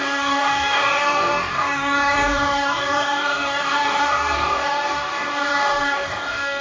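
Several horns blown at once in a continuous, loud blare, their steady pitches overlapping.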